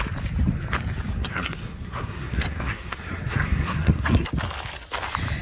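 A hiker's footsteps on a dirt trail, with scattered irregular clicks and taps, over a steady low rumble on the microphone.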